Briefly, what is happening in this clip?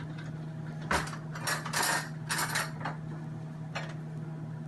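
Metal cutlery clinking and knocking in irregular bursts as knives are handled at a kitchen counter, with sharp metallic ringing clinks, over a steady low hum.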